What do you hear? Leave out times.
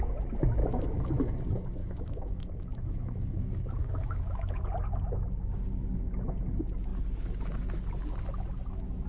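Water sloshing and splashing in shallow water as an anaconda constricts a duck, over a low steady rumble.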